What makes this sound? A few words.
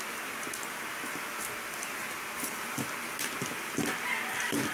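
handling noise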